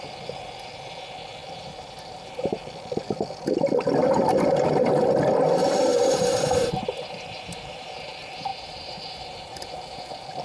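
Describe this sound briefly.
Scuba diver's regulator breathing underwater.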